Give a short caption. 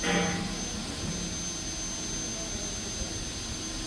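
Steady workshop machinery hum with a constant high-pitched whine, broken by short metal knocks, each with a brief ring, as tools are handled on the metal compressor casing.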